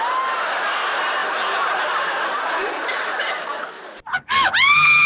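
A group of people laughing. About three and a half seconds in it cuts off, and a high, pitched cry follows: two short notes, one long held note, then three short yelps.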